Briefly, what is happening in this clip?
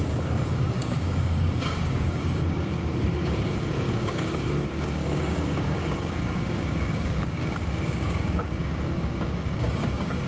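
Steady low rumble of roadside street noise, with voices in the background.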